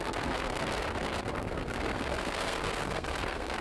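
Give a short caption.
Wind rushing and buffeting over a phone microphone on a moving motorbike, mixed with the bike's running and road noise.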